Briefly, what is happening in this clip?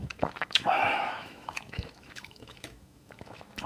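Close-miked chewing and wet lip-smacking of a person eating a mouthful of ketupat sayur with soft beef semur, with short sharp clicks scattered throughout. A metal spoon clinks and scrapes against the glass bowl.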